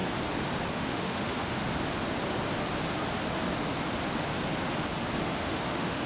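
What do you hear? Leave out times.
Waterfall crashing down a rock face onto boulders and rushing on through a rocky stream: a loud, steady, even rush of water.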